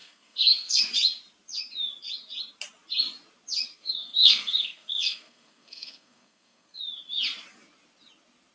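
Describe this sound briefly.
Small birds chirping faintly.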